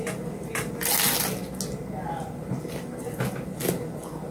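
Crunching bites and chewing of a crisp fried tortilla, from a Taco Bell Mexican pizza, close to the mouth. It comes as a series of short crackly crunches, the loudest about a second in.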